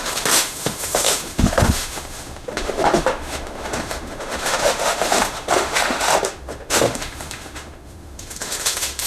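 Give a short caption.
Trading card packs and their plastic wrapping crinkling and tearing as they are handled, in irregular crackles.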